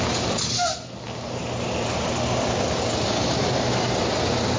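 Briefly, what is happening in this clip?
Semi-truck diesel engine running steadily with a low hum.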